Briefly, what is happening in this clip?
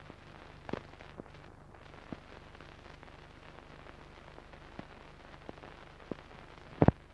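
Crackling and clicking noise on an old videotape's soundtrack after the programme has ended.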